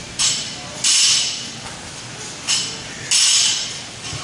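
Barbell power cleans, repeated about every two seconds: each rep brings a loud burst of noise lasting about half a second, with a softer onset shortly before it.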